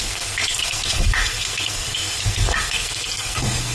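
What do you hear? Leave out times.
Salmon patties frying in hot oil in a cast-iron skillet: a steady sizzle with frequent sharp crackles and pops. It is joined by the occasional scrape and tap of spatulas as the patties are lifted out of the pan.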